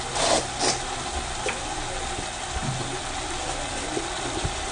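Spices and onion-ginger-garlic masala frying in hot oil in a kadhai, a steady sizzle, with two brief louder bursts a little under a second in.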